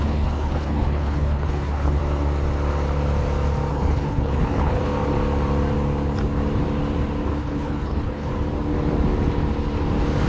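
Steady low machine hum of the dam's hydroelectric generators, with several held tones that do not change, over the rush of turbulent tailwater.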